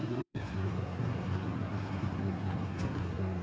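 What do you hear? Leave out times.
Steady rushing, rumbling outdoor noise with a low engine-like hum in places.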